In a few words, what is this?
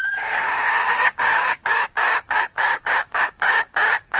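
junglefowl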